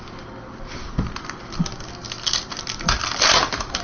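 Foil wrapper of a 2015 Panini Contenders football card pack crinkling in the hands and being torn open, with two loud rips near the end.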